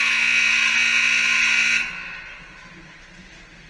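Ice-rink scoreboard horn sounding once: a loud, steady buzz lasting about two seconds that starts and cuts off abruptly, with a brief echo in the arena after it stops.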